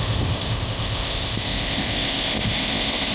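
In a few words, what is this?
boat engine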